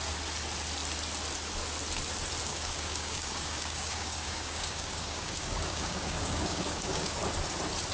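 A hailstorm with rain: a steady hiss of rain and hail pelting grass and ground, dotted all through with many sharp little ticks of hailstones striking.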